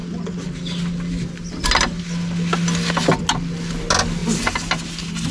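A handful of sharp metallic clicks and knocks, spaced a second or so apart, from hand tools and parts being worked on around the gearbox in a car's engine bay. A steady low hum runs underneath.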